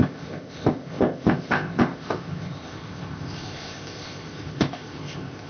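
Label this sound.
dough slapping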